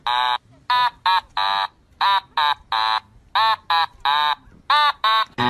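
Husky giving a quick run of short, high-pitched calls in little groups, each call rising and then falling in pitch.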